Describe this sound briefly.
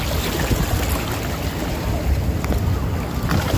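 Shallow sea water washing and lapping over shoreline rocks, a steady rushing noise, with wind rumbling on the microphone.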